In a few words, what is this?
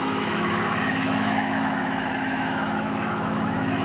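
propeller aircraft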